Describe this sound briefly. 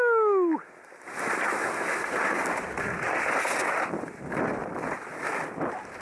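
Skis sliding and scraping over snow during a descent, a continuous rough rush mixed with wind noise on the camera microphone.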